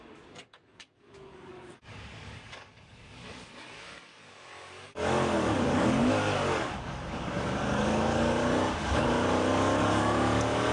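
Superlite Eagle Coupe race car engine, running quietly with a few clicks at first. About five seconds in, much louder in-car engine sound takes over as the car accelerates hard, the pitch climbing and dropping back at each of several upshifts.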